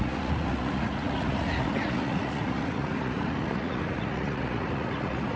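Steady wind noise on the microphone, with a brief louder low rumble right at the start.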